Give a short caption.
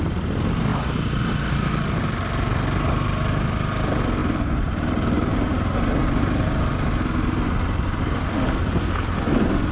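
Bajaj Pulsar motorcycle engine running steadily while riding over a broken, gravelly road.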